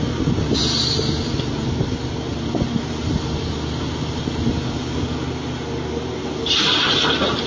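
Caterpillar 336 hydraulic excavator's diesel engine running steadily under load while it digs and swings dirt to a dump truck. A short hiss comes about half a second in, and a louder one near the end as the bucket comes over the truck bed.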